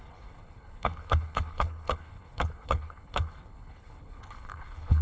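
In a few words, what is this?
paintball marker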